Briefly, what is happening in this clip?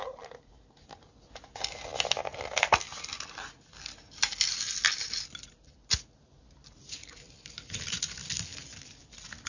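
Hands handling and opening small makeup and craft items, such as a printed card and a small glitter case.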